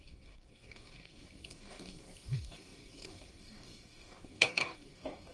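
Corned beef with tomato and onion sizzling as it simmers in a frying pan, a steady hiss. Near the end come a couple of sharp knocks, the loudest sounds.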